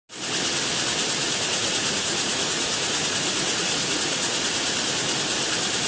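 Power loom weaving cotton gauze at full speed: a loud, steady, fast-beating mechanical clatter with a strong hiss, starting abruptly about a third of a second in.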